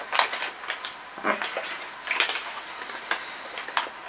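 Scissors snipping open a small plastic snack packet, with short crinkles of the packaging between the cuts, a handful of faint, sharp crackles spread over a few seconds.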